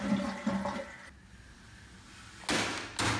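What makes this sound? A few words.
toilet flush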